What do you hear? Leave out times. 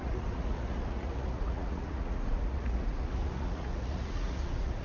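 Steady city street ambience: a continuous low rumble of road traffic.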